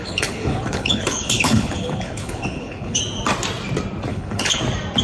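Badminton play on an indoor court: sharp racket strikes on the shuttlecock at irregular intervals, mixed with short squeaks of court shoes on the floor.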